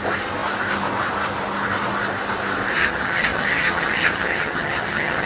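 Carom seeds (ajwain) being crushed between two palms: faint, dry rubbing with many small scratchy strokes.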